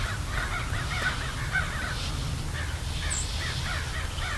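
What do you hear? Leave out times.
A large flock of birds calling continuously over one another in many short, overlapping calls, over a steady low rumble.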